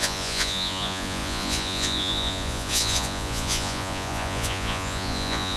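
Campfire being tended with metal tongs: a few sharp clicks and knocks as the burning wood is moved, the loudest about three seconds in. Behind them a thin high whistle recurs every second or two, each ending in a short downward slide.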